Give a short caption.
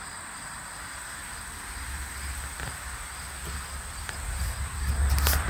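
Steady high-pitched trilling of crickets in late-summer grass.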